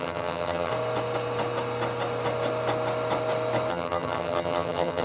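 Knee mill running a 3-inch face mill on a light finishing skim pass across a cast-iron exhaust manifold flange. The mill gives a steady hum and whine, with a fast, even ticking from the cutter.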